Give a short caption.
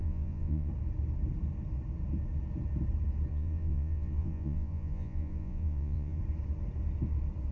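TGV InOui high-speed train running, heard from inside a passenger car.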